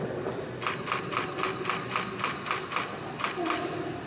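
A camera shutter firing in a continuous burst: about a dozen sharp clicks at roughly four a second, stopping shortly before the end.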